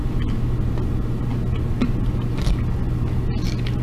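Close-miked eating: quiet chewing of salad with a few light clicks of a metal fork against the plate, over a steady low hum.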